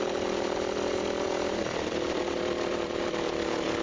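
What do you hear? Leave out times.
Go-kart engine heard from the driver's seat during hot laps, running hard with its pitch climbing and falling with the throttle.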